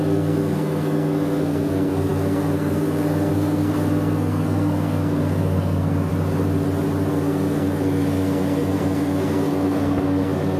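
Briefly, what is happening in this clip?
Airboat engine and propeller running steadily with the boat under way: a loud, constant drone.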